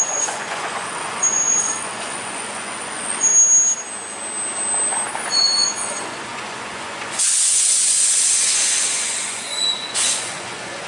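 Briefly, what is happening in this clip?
A Toronto Flexity Outlook streetcar rolling slowly past amid street traffic, with brief high-pitched squeals and a few sharp clunks.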